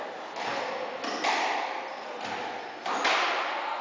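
Squash rally: the ball struck by rackets and hitting the court walls, about five sharp hits in just over four seconds, each followed by a short echo.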